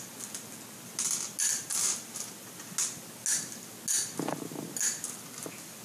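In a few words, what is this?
candy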